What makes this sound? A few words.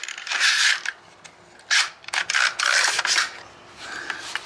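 framing nailer magazine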